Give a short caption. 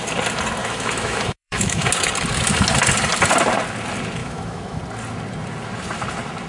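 A downhill mountain bike passing on a loose gravel trail, its tyres crunching over the stones while the bike rattles and clicks.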